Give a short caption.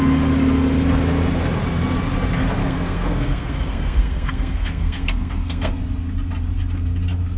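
Tractor diesel engine running steadily, heard from inside the cab.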